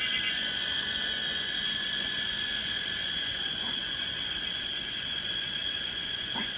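Steady high-pitched insect chorus in forest, with a faster pulsing layer that drops out about half a second in. Four short, high chirps sound over it, a second or two apart.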